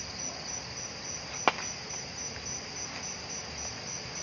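Crickets chirping faintly in a steady, evenly pulsed high trill, with one sharp click about one and a half seconds in.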